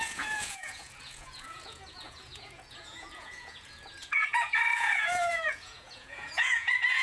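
Rooster crowing several times: once at the very start, loudly about four seconds in, and again near the end.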